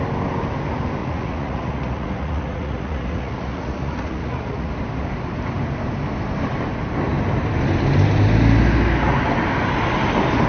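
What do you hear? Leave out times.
City street traffic: cars passing through an intersection with low engine and tyre noise.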